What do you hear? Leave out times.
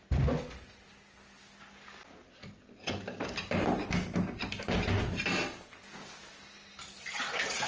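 Drip coffee maker being set up and run: knocks and clinks of the glass carafe and plastic parts being handled, water sounds.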